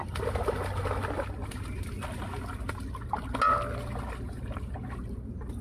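Water splashing as a hooked fish thrashes at the surface and is hauled out on a fishing line, with one sudden loud splash about three and a half seconds in.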